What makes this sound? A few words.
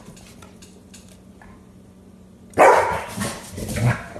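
dog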